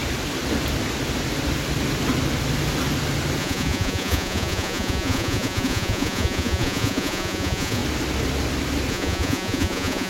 Soundscapes > Nature
RAIN-Samsung Galaxy Smartphone Heavy, Rumbling Wind Nicholas Judy TDC
Heavy rain, rumbling wind.
nature, rain